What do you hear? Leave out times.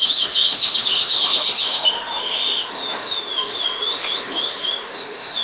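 Songbirds singing and calling: a mix of short chirps, buzzy notes and whistled phrases.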